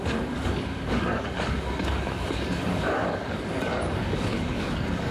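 Loaded container flatcars rolling past close by: a steady rumble of wheels on rail with repeated clicks as the wheels cross rail joints.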